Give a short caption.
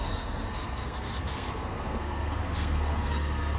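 Street traffic noise: a steady low rumble with vehicles swelling and fading past.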